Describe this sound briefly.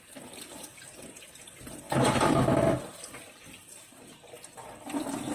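Kitchen tap water running in short spells while a gutted fish is rinsed at the sink, with clatter of handling in between.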